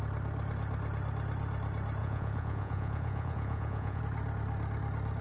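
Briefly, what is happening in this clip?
Tractor engine running steadily at a low, even drone.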